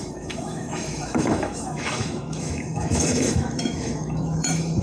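Metal spoon clinking and scraping against a bowl during a meal, with a few sharp clinks: the loudest about one and a half seconds in, a cluster a little past halfway, and one more near the end.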